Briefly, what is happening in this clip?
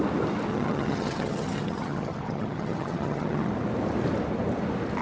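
Wind buffeting the microphone and lake water lapping against a stone breakwall, under a steady low hum from a passing Great Lakes bulk freighter's engines.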